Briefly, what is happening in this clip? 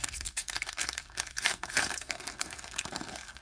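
Foil trading-card pack wrapper torn open and crinkled by hand.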